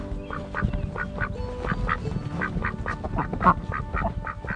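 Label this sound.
duck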